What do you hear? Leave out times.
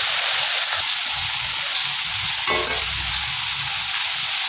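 Okra and onions sizzling in hot oil in a metal pan while a slotted metal spatula stirs them, with scattered scrapes and taps of the spatula against the pan.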